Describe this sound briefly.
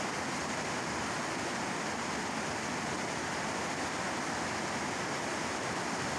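Water spilling over a concrete weir and churning white in the pool below: a steady, even rushing.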